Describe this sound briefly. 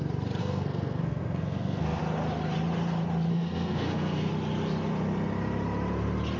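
Go-kart engine heard from onboard while lapping, its pitch rising and falling as the throttle opens and closes through the corners.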